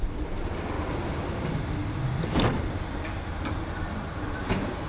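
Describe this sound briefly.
Bombardier E-class low-floor electric tram running past at close range.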